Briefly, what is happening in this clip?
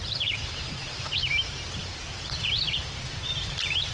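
Woodland ambience picked up by a trail camera's microphone: scattered short bird chirps over a low steady rumble, with a few sharp clicks.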